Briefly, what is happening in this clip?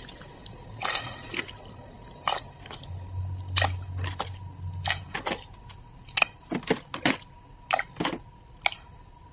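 Water in a pressure cooker pot with beef chunks in it, faint.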